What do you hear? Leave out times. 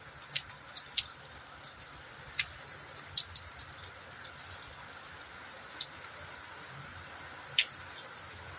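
Rain falling.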